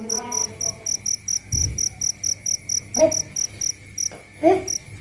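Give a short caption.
Crickets chirping in a steady, rapid pulse through the night air, with children's voices talking on and off over it.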